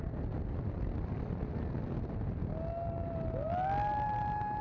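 Motorcycle riding at road speed: engine running and wind buffeting on the helmet-mounted microphone. In the last two seconds a held high tone sounds over it, sliding up in pitch about three and a half seconds in and then holding.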